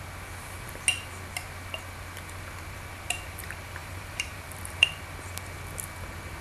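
A small metal gadget being handled on a desk: scattered light clicks and clinks, some with a short ring. The sharpest come about a second in and about five seconds in.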